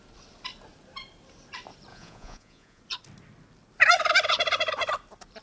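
A turkey gobbling once, a rapid warbling call lasting about a second, a little past halfway through. Before it come a few faint, short clicks and taps.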